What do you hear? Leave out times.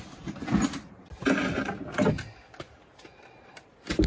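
Plastic gear being handled and set up: irregular knocks, clunks and rattles as a plastic tub, hose and frame are put in place.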